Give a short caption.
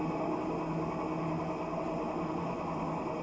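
Lift running in its shaft.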